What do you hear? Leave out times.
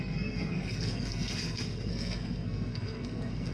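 Plastic bag crinkling, with small handling clicks, over a steady low hum.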